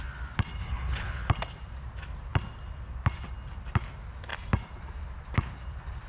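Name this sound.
basketball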